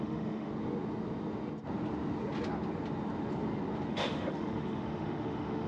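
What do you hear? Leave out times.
Steady cabin noise inside a Boeing 737 MAX as it taxis, its CFM LEAP-1B engines running with a low steady hum.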